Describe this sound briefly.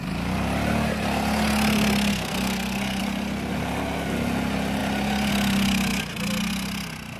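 ATV (quad bike) engine revving hard as it drifts and spins its wheels on snow.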